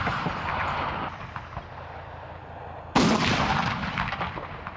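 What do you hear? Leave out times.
Wartime weapons fire at night.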